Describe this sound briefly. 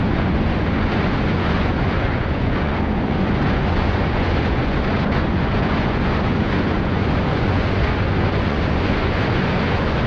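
CFMOTO CForce 625 ATV's single-cylinder engine running hard under way.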